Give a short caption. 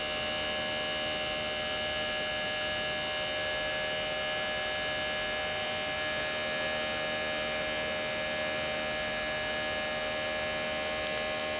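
Airbus A320 cabin noise in the climb.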